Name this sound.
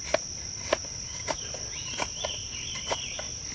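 knife whittling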